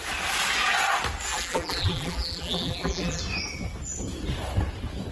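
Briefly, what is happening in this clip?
Foam-soaked sponges squeezed and kneaded by hand in a basin of soapy water: repeated wet squelching with foam and water running back into the basin. Bird chirps come a few times in the background.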